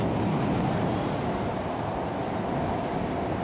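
Nissan Y62 Patrol driving on the road, a steady loud rumble of tyre, road and engine noise heard from inside the car.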